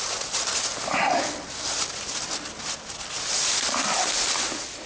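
Reeds and tall grass rustling and brushing close against the microphone as they are pushed through and handled. The rustling rises briefly about a second in and is loudest for about a second near four seconds in.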